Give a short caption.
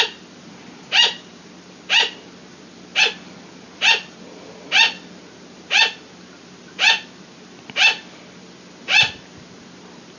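Sugar glider barking.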